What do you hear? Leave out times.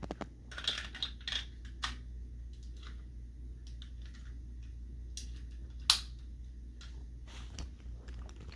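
Scattered small plastic clicks and taps from Beyblade tops and launchers being handled and fitted together.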